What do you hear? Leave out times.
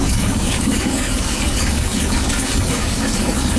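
Water running and pouring steadily, as from a tap during a dog's bath.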